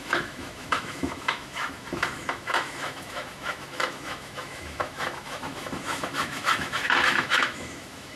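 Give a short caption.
A long knife sawing through a baked slab of Nussecken with a crunchy nut topping on a baking tray.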